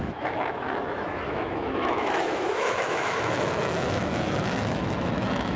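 Airplane flying past, its engine a loud, even rush that swells about one and a half seconds in, with a pitch that dips and comes back up as it goes by.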